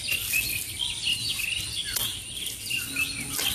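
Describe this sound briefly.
Birds chirping throughout, with a few lower arched calls.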